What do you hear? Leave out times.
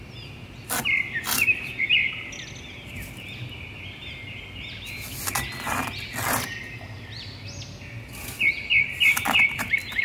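A small toy shovel scraping and digging into damp sand in short gritty strokes, again and again.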